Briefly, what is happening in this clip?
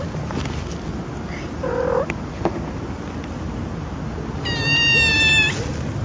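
A kitten meowing: two faint short calls.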